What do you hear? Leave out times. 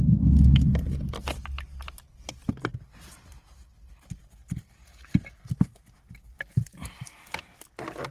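Irregular clicks, taps and scrapes of a screwdriver and plastic trim at a Citroën C4 Grand Picasso's pollen filter housing.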